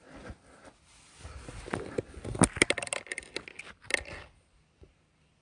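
Close, irregular rustling and crackling clicks near the microphone, busiest in the middle, then cutting off suddenly about two-thirds of the way through.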